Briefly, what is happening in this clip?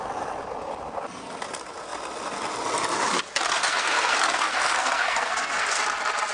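Skateboard wheels rolling on pavement, with several sharp clacks of the board popping and landing.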